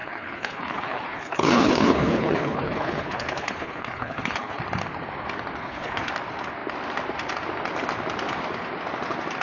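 A loud explosion about one and a half seconds in, its rumble fading over a second or so, then a continuous crackle of gunfire, many sharp pops.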